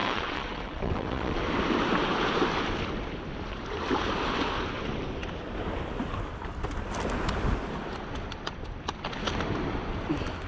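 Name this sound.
waves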